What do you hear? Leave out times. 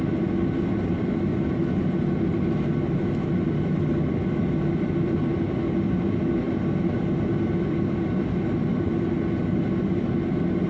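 Airliner cabin noise on the ground with the jet engines at idle: a steady drone with a few constant tones, unchanging throughout.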